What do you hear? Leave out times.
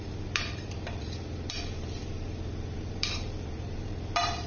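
Metal spoon scraping thick dhokla batter out of a stainless-steel bowl, clinking and scraping against the steel in a string of short irregular strokes.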